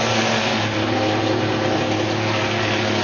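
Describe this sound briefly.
Portable thermal fogging machine running continuously while it discharges fog, a loud, steady buzzing drone that holds one pitch.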